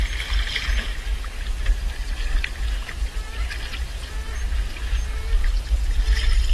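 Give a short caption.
Kayak being paddled: the paddle blades dip and drip water in spells of strokes, with a few short knocks, over a steady low rumble.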